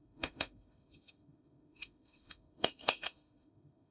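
Sharp hard-plastic clicks as the two halves of a plastic toy tomato are handled and fitted together: a strong double click about half a second in, a few lighter taps, then another double click near the three-second mark.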